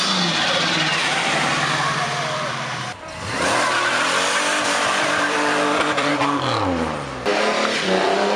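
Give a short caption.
Car engines revving hard in burnouts, the rear tyres spinning on asphalt with a rushing squeal under the engine note.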